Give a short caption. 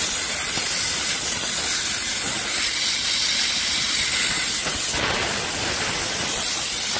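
A handheld sandblasting gun blasting paint off a small metal toy part, giving a steady hiss of compressed air and grit with a few brief louder surges. The yellow paint is being stripped down to bare metal.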